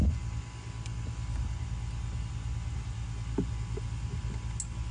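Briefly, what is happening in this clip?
Steady low background rumble, with scattered light clicks and taps from parts being handled at the open engine.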